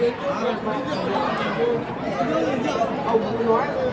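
Many guests chatting at once in a large banquet hall, a steady babble of overlapping voices.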